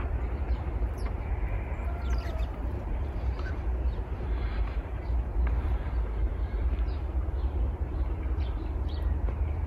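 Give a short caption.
Outdoor ambience.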